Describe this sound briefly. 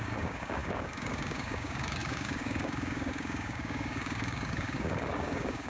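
Quad bike (ATV) engine running steadily while riding along a gravel trail, with a few sharp knocks from the rough ground.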